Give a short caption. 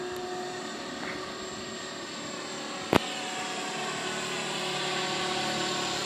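Electric Mikado Logo 400 RC helicopter flying: steady whine of rotor and motor, its pitch bending up and down as it flies past and turns.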